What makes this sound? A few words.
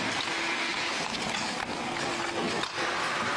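knife chopping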